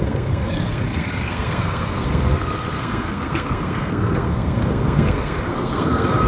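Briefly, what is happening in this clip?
RC car motor whining as the car drives.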